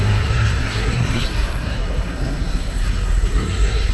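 Street ambience with a steady low rumble of road traffic.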